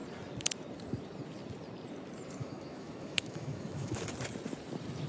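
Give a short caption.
A red squirrel clambering on a spruce trunk and taking a nut from a gloved hand: scattered sharp clicks and scratches.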